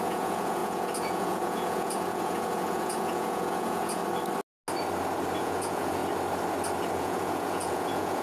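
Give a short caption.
Steady mechanical hum of a rack of air-quality gas analyzers and their pumps and fans.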